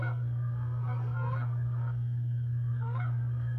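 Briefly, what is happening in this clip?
A flock of Canada geese flying overhead, honking.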